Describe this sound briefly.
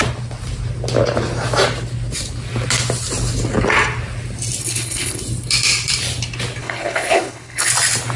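Hands handling hard plastic slime containers and cases over a glass dish: a string of sharp clicks and clacks of plastic, with short rustling and scraping in between. A faint steady low hum runs underneath.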